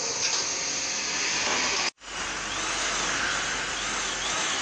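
Steady outdoor background noise, a hiss-like haze with no clear single source, broken by a brief dropout about two seconds in.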